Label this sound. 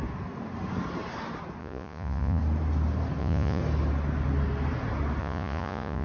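vehicle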